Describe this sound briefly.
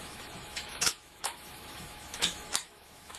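Playing cards being dealt in pairs from a hand-held deck onto piles on a table.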